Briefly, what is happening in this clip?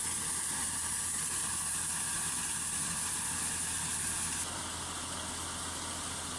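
Steady low hum of an old combine harvester's diesel engine running while its unloading auger empties threshed rice.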